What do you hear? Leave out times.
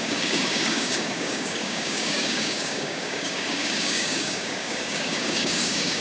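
Freight train of open-top hopper cars rolling past close by: a steady rumble of steel wheels, with repeated clacking over the rail joints and a couple of brief high wheel squeals.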